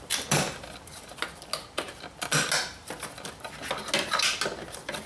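A screwdriver prying retaining clips off the metal frame on the underside of a Jeep Grand Cherokee seat: irregular clicks, knocks and scrapes, busiest a little after the middle.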